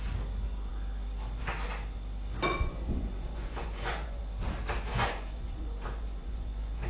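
Kitchen knife slicing tomatoes on a bamboo cutting board: irregular knocks of the blade against the board, with one brief ringing clink a little past the middle, over a steady low hum.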